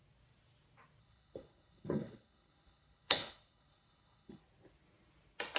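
Small pieces of tumbled stained glass clicking and tapping against a glass pane as they are set in place by hand: a few scattered taps, the sharpest about three seconds in and a quick double click near the end.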